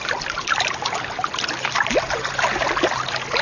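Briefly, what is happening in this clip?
Small waves of the Bothnian Sea lapping and splashing against shoreline rocks, with water trickling between them.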